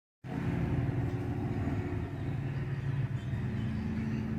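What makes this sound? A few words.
machine hum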